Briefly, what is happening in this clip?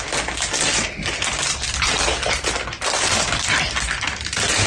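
Foil blind bag crinkling and rustling irregularly as it is handled and pulled open by hand.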